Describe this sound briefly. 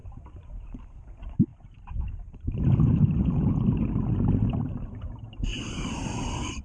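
A diver breathing out underwater, heard through the camera housing.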